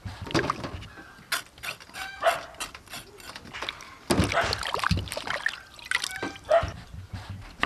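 A knife cutting through peeled green papaya on a wooden chopping board, and water sloshing and splashing as the papaya halves are washed in a basin of water about four seconds in.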